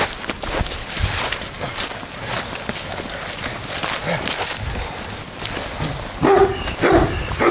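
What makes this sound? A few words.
dog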